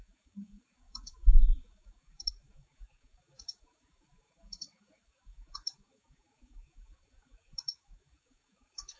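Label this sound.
computer mouse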